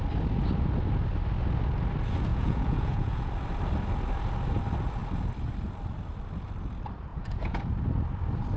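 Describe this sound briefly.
Wind buffeting an action camera's microphone during a bike ride, a steady dense rumble.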